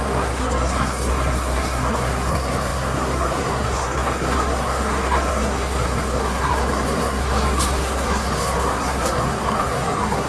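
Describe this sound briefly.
Komatsu D41E crawler bulldozer's diesel engine running steadily as the dozer pushes gravel with its blade, a low, even drone that holds through.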